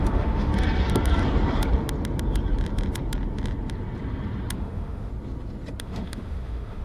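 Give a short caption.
Car driving at highway speed, heard from inside the cabin: steady engine and tyre noise.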